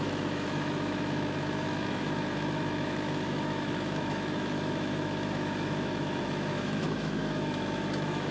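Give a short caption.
An engine running steadily at an even speed, with no change in pitch or load.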